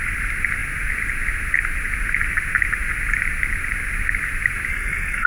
Cape Farewell Hub The WaterShed, Sydling St Nicholas, Dorchester, UK - Sydling Pond :: Below the Surface 1
The WaterShed - an ecologically designed, experimental station for climate-focused residencies and Cape Farewell's HQ in Dorset.